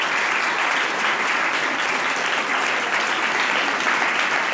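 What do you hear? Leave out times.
A crowd applauding steadily, a dense run of clapping.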